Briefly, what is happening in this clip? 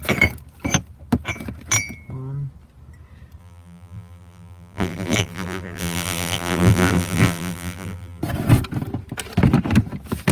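Clicks, light clatters and rustling as plastic cases and small items are handled and rummaged through, sometimes right at the microphone.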